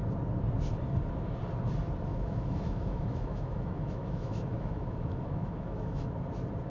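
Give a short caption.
Steady low road and tyre rumble inside the cabin of an MG5 EV electric estate car driving along, a quiet ride with no engine note, over a road surface that isn't the best.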